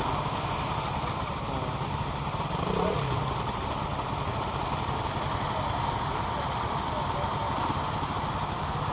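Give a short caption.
Several small motorcycles idling together, a steady low engine rumble that neither rises nor falls.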